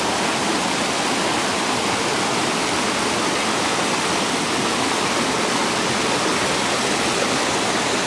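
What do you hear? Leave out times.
Rocky mountain stream cascading over boulders: a steady rush of white water.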